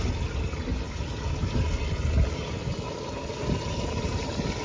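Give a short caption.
Water sloshing and trickling over a low steady rumble.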